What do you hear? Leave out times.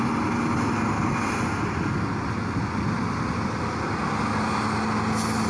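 Caterpillar D7R bulldozer's diesel engine running steadily under load as the dozer pushes dirt, a constant engine drone at a steady pitch.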